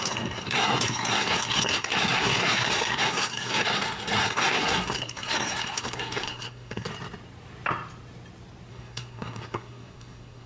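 Dry grain-free cereal poured from its bag into a ceramic bowl: a dense rattle of pieces clinking against the bowl for about seven seconds. Then one sharp knock about seven seconds in, followed by a few light taps.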